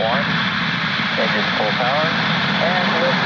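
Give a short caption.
A short low news-opener sting.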